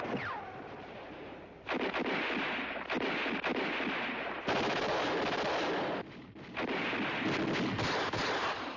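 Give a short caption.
Battle gunfire.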